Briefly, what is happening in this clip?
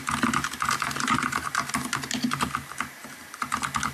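Steady, fast typing on a NuPhy Halo75 mechanical keyboard fitted with TTC Silent Bluish White switches. The keystrokes are soft and muted, a bubbly sound ('보글보글'), with a few brief pauses in the typing.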